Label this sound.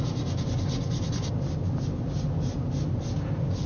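paintbrush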